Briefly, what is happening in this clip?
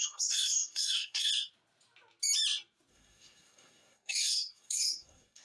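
Indian ringneck parakeets screeching in rapid runs of harsh, repeated calls, with a few single calls between them.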